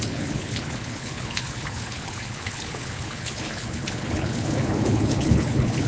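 Steady rain with individual drops ticking close by, and a low thunder rumble swelling in over the second half.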